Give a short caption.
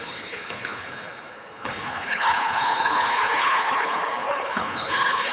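A basketball game in an echoing sports hall: the ball bouncing on the court floor amid loud shouting voices that swell and fade through the play.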